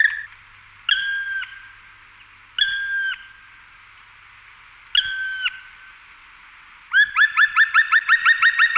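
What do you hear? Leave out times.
Male black woodpecker calling, with no speech.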